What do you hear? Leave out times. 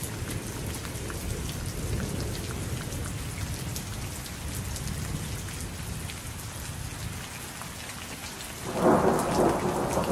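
Thunderstorm: heavy rain falling steadily.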